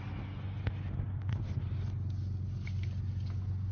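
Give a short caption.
Metal hose fittings clicking and scraping as a garden hose is handled and screwed onto a pressure washer's water inlet, with a few sharp knocks. A steady low hum runs underneath, swelling and fading.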